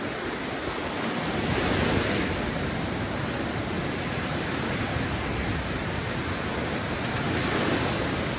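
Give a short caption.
Small waves breaking and washing up on a sandy beach.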